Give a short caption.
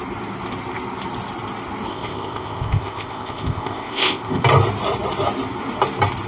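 Oil heating in a non-stick frying pan on a gas stove.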